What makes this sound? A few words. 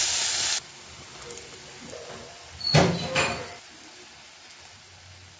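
frying pan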